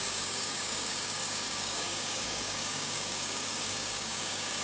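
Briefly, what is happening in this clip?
Steady machine hum and hiss from the equipment of a running helicon plasma source, with a strong high hiss, several steady whining tones and a low hum.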